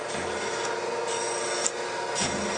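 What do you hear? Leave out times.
Thompson surface grinder running wet, its wheel taking a light spark-out pass (no downfeed) across a belt grinder platen as the table reciprocates. A steady machine hum with a grinding hiss that swells and fades with the table strokes; the wheel is still cutting lightly.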